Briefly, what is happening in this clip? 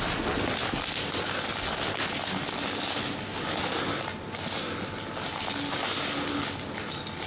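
Soft rustling and crinkling of a baby's play mat and fabric toys as a baby moves about on it on all fours, with scattered light taps.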